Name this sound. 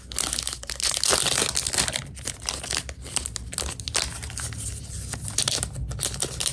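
booster pack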